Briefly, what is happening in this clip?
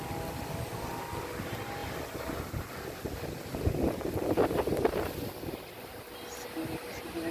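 Wind buffeting the microphone and passing road traffic: an uneven rushing noise that keeps rising and falling.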